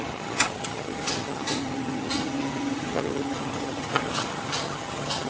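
HP LaserJet 1320 laser printer running a page through: a steady mechanical hum with a steadier tone for about a second and a half near the middle, and several sharp clicks from the paper feed. Its repaired pickup roller, previously stuck, is now picking paper normally.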